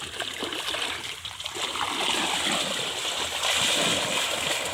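A dog splashing through a shallow muddy stream, its legs churning the water, loudest about two seconds in and again near four seconds.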